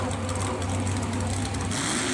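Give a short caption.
Vintage Ford F-series pickup's engine running hard under load as it drags a weight-transfer sled along a dirt pulling track.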